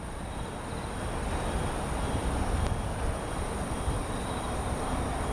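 Steady outdoor city ambience: a low rumble with a hiss over it and a thin high whine.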